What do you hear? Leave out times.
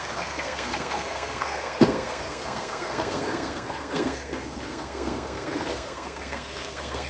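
Many caged quail chirping and calling in short notes, with a few light clicks and rattles from the wire cages.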